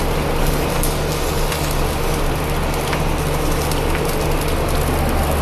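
Sandwich frying in oil on an electric griddle: a steady, soft sizzle with a few faint crackles, over a low steady hum.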